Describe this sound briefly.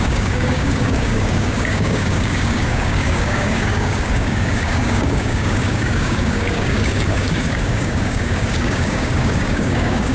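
Steady rushing and trickling water noise of an indoor swimming pool hall, with a few faint short sounds now and then.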